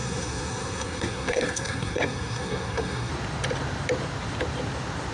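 Scattered light metallic clicks and ticks of an adjustable wrench on the nut of a battery terminal clamp as it is tightened, with a few sharper clicks in the middle.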